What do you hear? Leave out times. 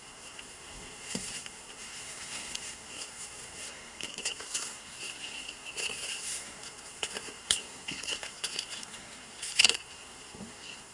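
Hands packing a silver bar into a cotton drawstring pouch and handling its paper tag.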